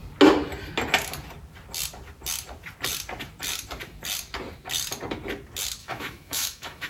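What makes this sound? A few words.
ratchet wrench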